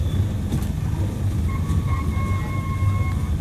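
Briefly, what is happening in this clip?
Passenger train running along the track.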